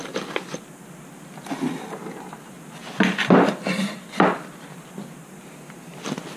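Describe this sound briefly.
A nylon briefcase-style plate carrier being folded up and zipped shut by hand: fabric rustling and zipper noise, with scattered clicks and knocks of its buckles and hardware.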